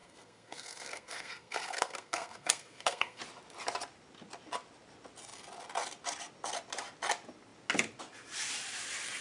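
Scissors snipping through thin book-page paper in a run of short, irregular cuts, trimming the paper's corners. Near the end comes a second or two of steady paper rubbing and rustling.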